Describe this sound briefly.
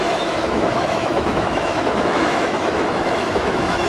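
Intermodal freight train's container and trailer cars rolling past at speed: a steady rumble of steel wheels on rail with a continuous clickety-clack over the rail joints and a steady whine from the wheels.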